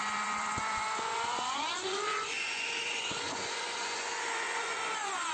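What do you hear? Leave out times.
Compact electric wood router (trim router) cutting along the edge of a timber beam. Its high motor whine drops in pitch each time the bit bites into the wood under load and climbs back as the load eases, over and over.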